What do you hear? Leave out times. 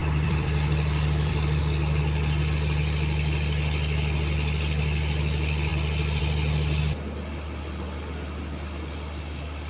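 Diesel engine of a passenger train running with a steady low drone.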